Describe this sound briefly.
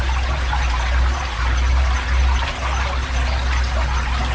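Shallow stream trickling and babbling over stones and debris between concrete channel walls.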